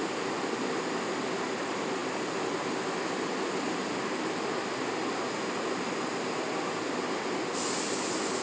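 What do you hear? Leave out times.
An R62A subway train rolls slowly along an elevated track with a steady rumble of wheels on rail.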